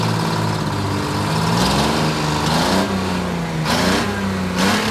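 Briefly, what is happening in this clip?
Detroit Diesel 6V71 two-stroke diesel in a 1964 GMC cab-over truck, just started after decades standing.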